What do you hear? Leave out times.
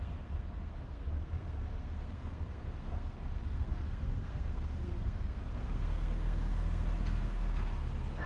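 Street traffic.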